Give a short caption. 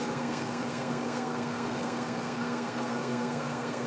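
Beef roast searing in oil in a cast-iron skillet: a steady sizzle over a low steady hum.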